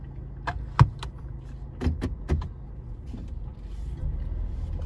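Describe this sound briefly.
Inside a Honda CR-V.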